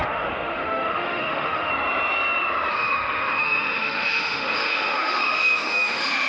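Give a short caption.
A US Air Force F-35 Lightning II's single F135 jet engine running loud on a low landing approach: a steady roar with a high whistle that slowly falls in pitch, and a sweeping, swirling tone as the jet comes near.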